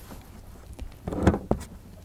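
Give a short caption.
Handling noise: a flashlight moving around and knocking, with hands rustling under the floor carpet. Scattered light knocks and rustles.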